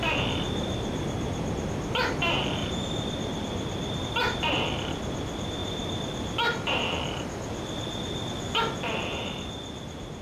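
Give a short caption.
Night insects calling.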